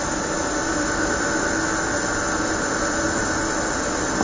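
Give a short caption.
Steady, even hiss of the recording's background noise, with no programme sound.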